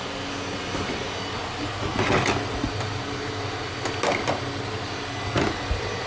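Handling noise: three short rustles of objects being picked up and moved, the middle one loudest, over a faint steady room hum.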